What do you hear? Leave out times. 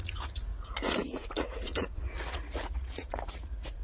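Close-miked eating of watermelon: a metal spoon digging and scraping into the flesh of a halved melon, and chewing of the scooped pieces.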